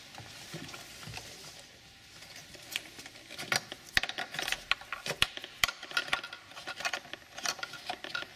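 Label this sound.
ratchet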